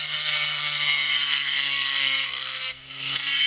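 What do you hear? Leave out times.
A hard-drive motor spinning an abrasive-covered platter, with a steel screwdriver tip being ground against it: a harsh grinding hiss over the drive's humming whine.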